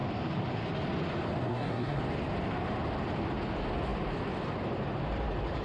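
Big Thunder Mountain Railroad mine-train coaster cars running steadily along the track, a continuous rumble with no breaks, the low end growing heavier near the end.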